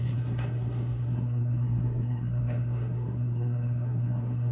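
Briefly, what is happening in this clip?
Steady low hum of room tone.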